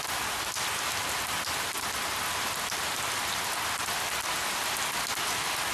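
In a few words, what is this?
rain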